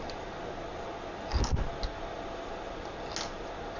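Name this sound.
clicks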